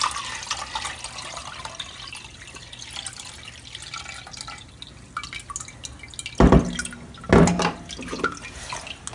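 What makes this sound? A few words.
pouring water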